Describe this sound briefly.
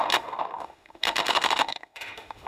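Paintball markers firing in rapid strings of shots.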